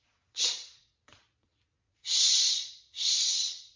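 A woman voicing the phonics sounds without her voice: the tail of one short 'ch' and one more about half a second in, then three long 'sh' hisses in a row from about two seconds in, each held under a second.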